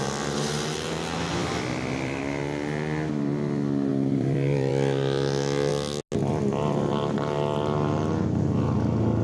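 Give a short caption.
Several motorcycles and scooters passing one after another at speed through a bend, their engines revving up and down in overlapping rising and falling sweeps.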